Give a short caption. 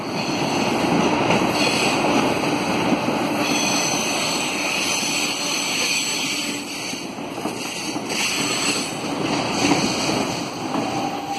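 Rotem 2005-series electric multiple-unit train rolling past slowly as it arrives, a steady rumble of wheels on rail that swells and eases.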